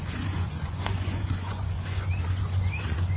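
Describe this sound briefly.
Small birds chirping.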